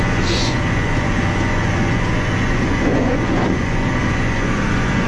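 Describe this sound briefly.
Massey Ferguson 6480 tractor engine running steadily at working speed, heard from inside the cab.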